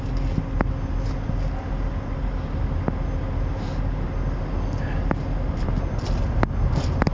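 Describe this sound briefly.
Kenworth semi truck's diesel engine running steadily, its hydraulic PTO engaged.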